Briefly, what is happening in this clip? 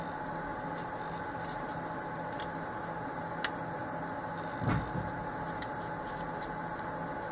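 A few faint clicks of small parts being handled.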